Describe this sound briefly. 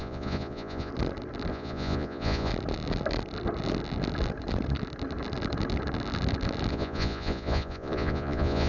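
Street traffic heard from a moving bicycle: motor vehicle engines running and passing without a break, over a steady low rumble.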